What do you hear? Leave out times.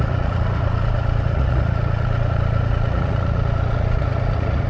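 Triumph Street Triple RS's 765 cc three-cylinder engine running steadily at low revs as the motorcycle is ridden slowly through a tight U-turn.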